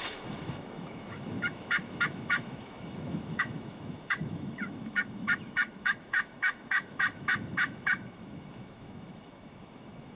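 Turkey call running a series of hen yelps: a few scattered notes, then a steady string of about a dozen at three to four a second, with wind rumbling underneath.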